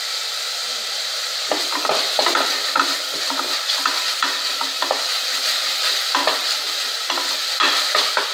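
Masala paste of onion, garlic, ginger and tomato frying in oil in a metal pot, with a steady sizzle. From about two seconds in, a wooden spatula stirs it, knocking and scraping against the pot in quick irregular strokes.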